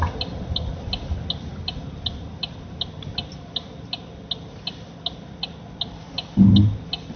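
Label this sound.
turn signal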